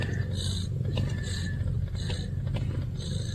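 Abyssinian cats purring steadily and softly while nursing their kittens.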